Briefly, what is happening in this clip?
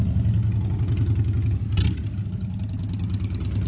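Slow city street traffic: cars idling and creeping past.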